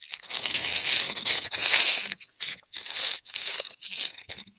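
Clear plastic piping bags crinkling and rustling as one icing-filled bag is worked down inside another. An irregular run of crackles, loudest in the middle.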